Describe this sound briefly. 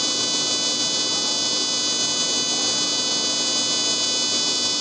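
Excimer laser firing during topography-guided corneal ablation of a keratoconus eye.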